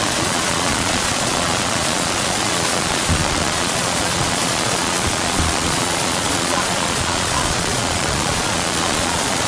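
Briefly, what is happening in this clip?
Himalayan mountain stream rushing steadily, a dense hiss of fast-flowing water.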